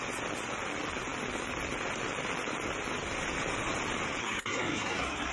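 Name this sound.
rain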